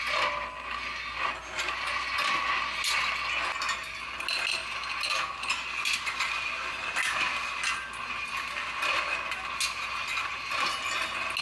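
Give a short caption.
Kinetic rolling ball sculpture running: its chain-and-sprocket drive turns with a steady mechanical sound while quarter-inch chrome steel balls click irregularly as they roll along the stainless steel wire tracks.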